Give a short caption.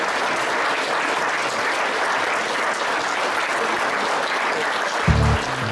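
A large audience clapping: dense, steady applause.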